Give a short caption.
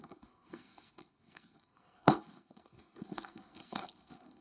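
Cardboard shipping box being opened and handled by hand: irregular tearing and crinkling of the packaging, with a few sharp knocks as the box is moved.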